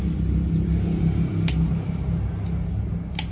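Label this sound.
rooster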